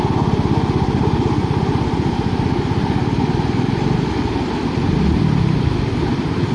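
Floodwater rushing over a submerged road, a loud, steady low rumble with a fast flutter in it.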